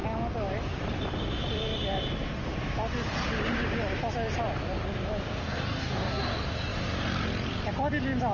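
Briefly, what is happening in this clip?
Steady low rumble of street traffic and wind buffeting the microphone, with a man talking on a phone in short stretches over it.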